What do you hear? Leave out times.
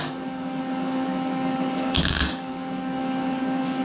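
MIG welder laying short tack and stitch welds along a sheet-metal patch-panel seam.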